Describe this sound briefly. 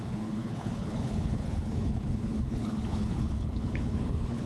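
Boat motor running steadily at trolling speed, a constant hum, with wind buffeting the microphone and the wash of choppy water.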